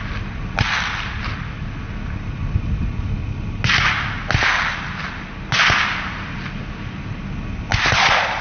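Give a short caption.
Rifle shots fired at feral hogs in quick strings.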